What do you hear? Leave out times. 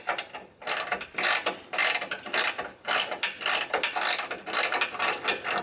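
Socket ratchet wrench clicking as it loosens the 12 mm bolt holding a car horn's bracket. The clicking comes in two runs of rapid strokes.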